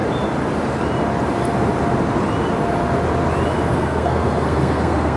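Steady rushing of wind on the microphone, with a low rumble that grows louder about three seconds in.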